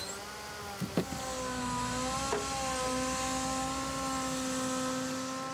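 Timber truck's hydraulic loading crane lifting logs: a steady mechanical whine that rises slightly in pitch about a second in and then holds, with two knocks a little over a second apart.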